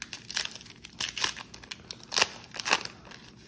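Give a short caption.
A Yu-Gi-Oh booster pack's foil wrapper being torn open and crinkled by hand.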